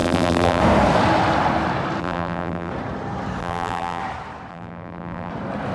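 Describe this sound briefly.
Semi-truck passing close by on a highway, its rush swelling to a peak and fading away.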